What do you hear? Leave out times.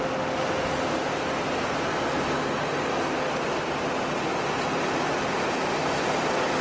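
Tractor engine and a tractor-pulled side-mount blueberry harvester running steadily while harvesting along a row of bushes: a continuous mechanical din.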